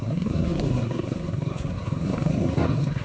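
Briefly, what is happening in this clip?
Motorcycle engine running steadily while the bike is taken through a shallow river.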